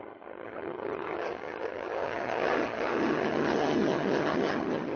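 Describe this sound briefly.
F-22 Raptor's twin Pratt & Whitney F119 turbofans roaring during a display pass. The roar swells to its loudest.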